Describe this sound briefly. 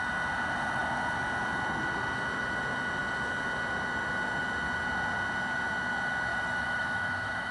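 Road traffic passing on a highway, two vehicles swelling and fading, with a steady high-pitched whine running underneath throughout.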